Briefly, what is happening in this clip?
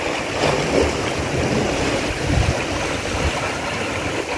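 Gentle sea waves washing and lapping over shallow rocks, with wind rumbling on the microphone.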